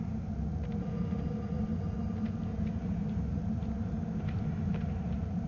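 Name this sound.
telephone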